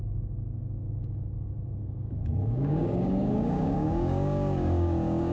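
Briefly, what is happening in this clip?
Car engine idling.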